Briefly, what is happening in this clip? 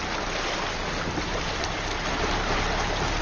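Toyota RAV4 driving through puddles and mud on a flooded track, its engine a low hum under a steady rush and splash of water against the body.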